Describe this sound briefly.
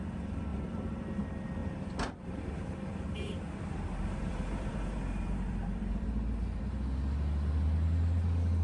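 Volvo EC700 hydraulic excavator's diesel engine running steadily while working.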